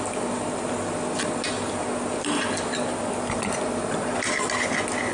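A few scattered clinks and scrapes of a metal fork and knife against a plate, starting about a second in, over a faint steady hum.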